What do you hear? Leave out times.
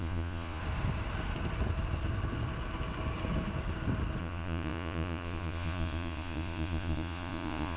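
Wind rushing over the microphone on a fast mountain-bike descent, with the hum of Schwalbe Nobby Nic knobby tyres rolling at speed.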